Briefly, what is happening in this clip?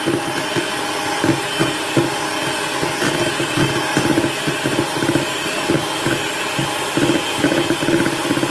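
Electric hand mixer running steadily at one speed, its wire beaters whisking brownie batter in a plastic bowl and knocking irregularly against the sides.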